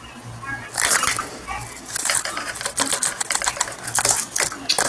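Cardboard coin box's mechanism working: a run of irregular sharp clicks and rattles of cardboard, starting about a second in.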